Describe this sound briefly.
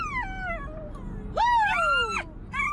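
A dog howling in three drawn-out calls, each sliding down in pitch.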